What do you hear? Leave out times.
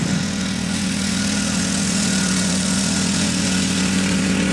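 Ride-on lawn mower engines running hard as the mowers race uphill.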